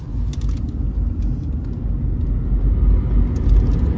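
Steady low rumble of a car driving, the engine and road noise heard from inside the cabin.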